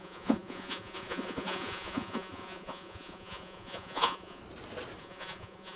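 Cardboard box being handled and opened, with rustling of packaging and plastic wrap, and sharp knocks about half a second in and again about four seconds in.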